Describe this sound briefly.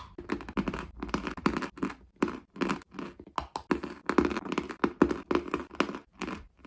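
A person biting off and chewing chunks of white chalk close to the microphone, making dry crunching.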